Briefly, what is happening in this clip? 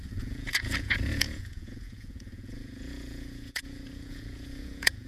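Dirt bike engine running as the bike is ridden along a forest trail.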